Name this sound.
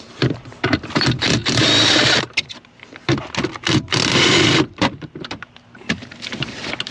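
power tool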